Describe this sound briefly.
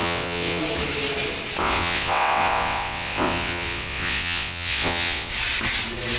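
Wooden stair handrail being rubbed down by hand, a sanding-like scrape repeated in quick, even strokes.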